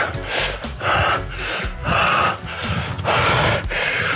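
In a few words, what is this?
breathing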